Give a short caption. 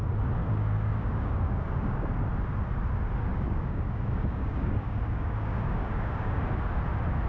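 Steady road and traffic noise from a car driving on a highway, with tyre and wind noise.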